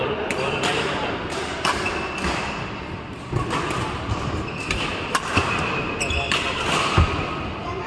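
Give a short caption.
Background voices of players and spectators in a large indoor badminton hall, with scattered short thuds and knocks of feet and shuttlecock strikes on the courts.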